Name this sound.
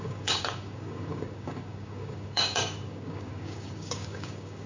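bowl clinks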